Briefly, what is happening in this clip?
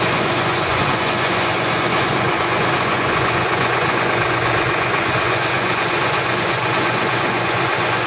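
Sonalika DI 50 RX tractor's diesel engine running steadily at a constant speed.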